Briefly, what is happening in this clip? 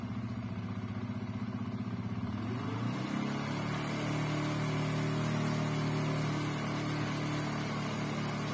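TVS Apache RTR single-cylinder motorcycle engine running just after starting.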